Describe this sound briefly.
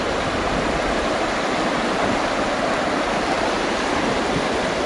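Sea waves washing onto a sandy beach in a steady surf.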